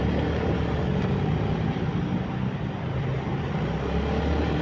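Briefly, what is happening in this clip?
Riding a motorcycle through city traffic: the bike's engine running and rising and falling in pitch with the throttle, over steady road noise and the traffic around it.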